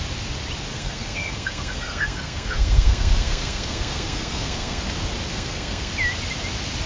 Soundscapes > Nature
Wind in nature
Wind with trees rustling and bird in the background. Recorded with a Rode NTG-3.